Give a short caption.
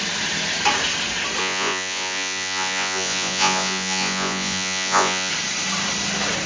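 Pork pieces sizzling as they fry in a wok.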